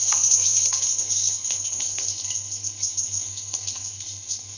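Chopped garlic sizzling in hot oil: a frying hiss full of small pops that slowly dies down as the oil settles.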